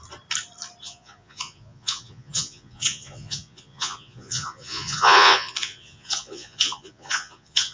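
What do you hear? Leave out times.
Close-miked chewing of vegetable chowmein noodles: wet mouth clicks and smacks, with fingers picking at and tapping a steel plate.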